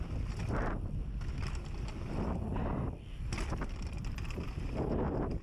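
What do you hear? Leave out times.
Wind buffeting the microphone of a bike-mounted action camera during a mountain bike descent, over a steady rumble of tyres on dirt and gravel. The bike rattles and knocks over bumps.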